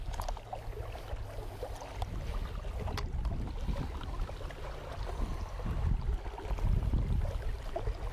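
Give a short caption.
River water rushing and sloshing close to the microphone, with wind buffeting it as a low, uneven rumble, and a few sharp knocks of handling.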